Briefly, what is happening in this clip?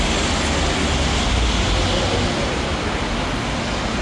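City street traffic noise: a steady low rumble of engines and tyres.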